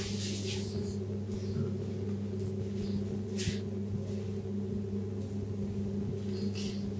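A steady low hum throughout, with short rustles of wood shavings and feathers as a short-toed snake eagle moves over a snake it is eating: one near the start and a few more later.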